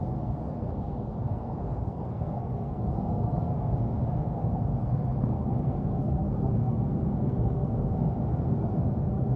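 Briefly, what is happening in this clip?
Steady low road noise heard from inside a car's cabin while driving on the highway: tyre rumble and engine hum.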